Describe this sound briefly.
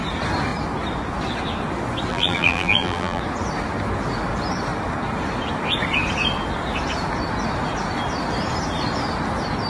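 Small birds chirping in short scattered calls over a steady outdoor hiss, with a giant panda crunching and chewing fresh bamboo shoots.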